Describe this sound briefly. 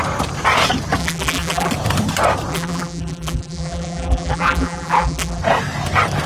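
Two pit bulls play-fighting.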